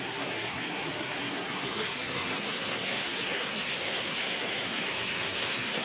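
Steady rush of fast-flowing, rain-swollen muddy river water.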